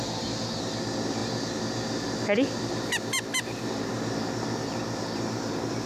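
German Shepherd puppy giving three quick high-pitched yips in excitement during a game of fetch, then starting a whine at the very end, over a steady background hum.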